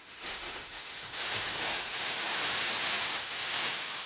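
Thin plastic grocery bags rustling and crinkling as they are handled and opened, getting louder about one and a half seconds in.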